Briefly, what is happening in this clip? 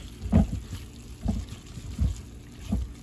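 Beef cubes browning in oil in a frying pan, turned over with a silicone spatula: low, irregular thuds, about six, as pieces are flipped and knocked against the pan, over a soft sizzle.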